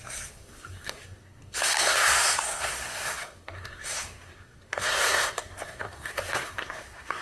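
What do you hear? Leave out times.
Breath blown in about five separate puffs into the hole of a folded paper water bomb to inflate it. Between the puffs, the paper crinkles and rustles in small clicks.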